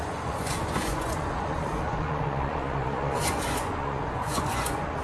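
A knife slicing bell peppers on a cutting board: a few faint, crisp cuts over a steady low hum.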